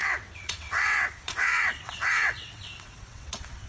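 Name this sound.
crow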